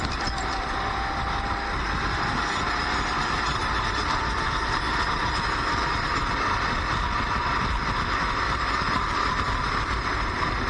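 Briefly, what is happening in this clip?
Racing kart engine heard from on board at full throttle.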